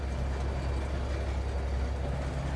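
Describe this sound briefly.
Zetor 12145's six-cylinder diesel engine running at a steady, even pace, heard loud from inside the tractor cab as it drives across the field.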